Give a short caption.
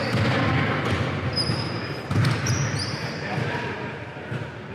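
Basketball bouncing a few times on a hardwood gym floor as the shooter dribbles before a free throw, each bounce a sharp thud with a short ring in the large gym. Low crowd murmur runs underneath.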